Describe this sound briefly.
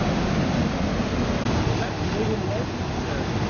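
Abrams Falls and its creek: a loud, steady rush of falling water.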